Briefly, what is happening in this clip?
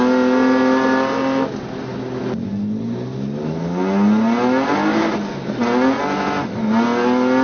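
VAZ (Lada) drift car's engine heard from inside the cabin, driven hard.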